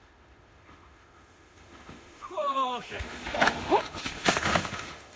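A mountain bike crash on a dirt trail: after a faint outdoor hush and a short cry, bike and rider hit the ground in a cluster of sharp knocks and clatter over about a second and a half.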